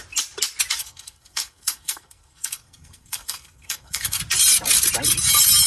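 Sharp, irregular metallic clicks and clinks, several a second, as steel tie wire is twisted around the bars of a rebar column cage. In the last two seconds a louder rushing, scraping noise comes in over them.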